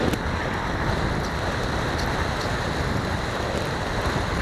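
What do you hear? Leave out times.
Steady rushing wind noise buffeting the microphone of a keychain camera riding on a Sky Surfer RC plane in flight.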